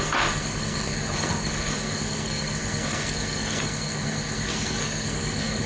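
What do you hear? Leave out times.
Occasional knocks and clatter of things being handled in a kitchen, over a steady low hum.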